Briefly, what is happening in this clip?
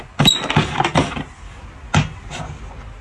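Cups being shuffled on a tabletop board: a quick run of sharp knocks as they are set down and moved.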